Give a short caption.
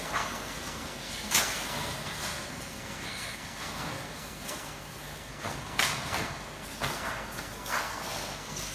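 A handful of sharp knocks and clanks from a steel filing cabinet being handled and fitted together.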